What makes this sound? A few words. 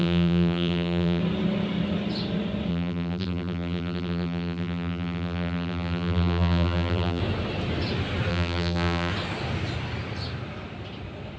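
traffic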